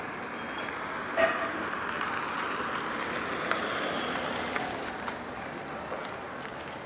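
A car drives past close by, its road noise swelling over a couple of seconds and then fading. A single sharp click sounds about a second in.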